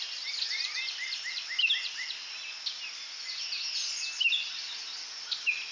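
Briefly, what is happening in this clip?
Songbirds singing and chirping among trees over a steady high hiss.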